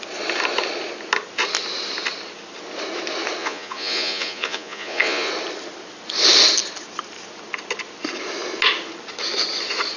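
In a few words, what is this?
breathing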